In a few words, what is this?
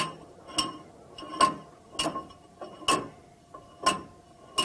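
pipe nipple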